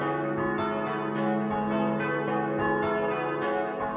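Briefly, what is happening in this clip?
A peal of swinging bronze church bells tuned C♯, E and F♯, with a smallest bell on A♭ added, striking over and over in a crossed falling order.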